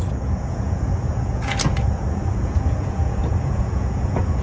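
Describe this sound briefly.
Steady low outdoor rumble with a few faint clicks and taps as raw bacon slices are handled and laid into an air-fryer basket.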